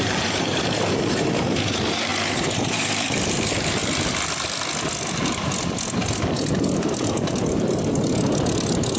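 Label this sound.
propeller aircraft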